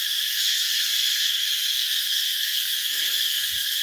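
Loud, steady, high-pitched chorus of insects, a continuous shrill with no breaks.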